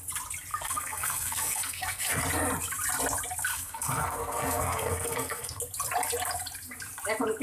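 Tap water running into a plastic bowl in a sink, splashing unevenly as hands rinse a fish under the stream.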